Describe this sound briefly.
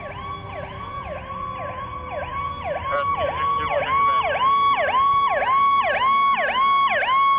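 Fire truck siren on a fast yelp.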